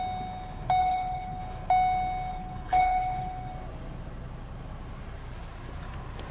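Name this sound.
car chime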